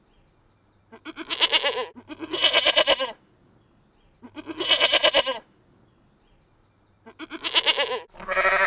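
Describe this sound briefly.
Goat and sheep bleating: four short calls.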